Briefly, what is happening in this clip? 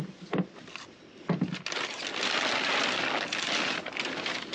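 A crinkly sheet cover being pulled and bunched up over a wooden deck hatch. A few sharp knocks come first.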